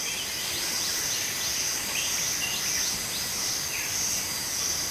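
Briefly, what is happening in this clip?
A steady high-pitched insect chorus with scattered short bird chirps.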